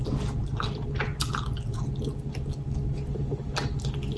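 Close-up chewing of a lettuce-wrapped cheeseburger: soft wet mouth sounds with scattered short, sharp clicks, over a steady low hum.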